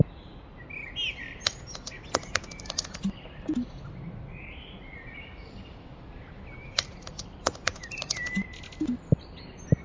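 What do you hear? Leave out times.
Birds chirping in short, scattered calls over a faint steady background hiss, with many sharp clicks in between.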